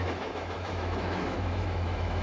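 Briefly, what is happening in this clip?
Diesel locomotives of a work train rumbling, with a commuter train rolling by on the next track.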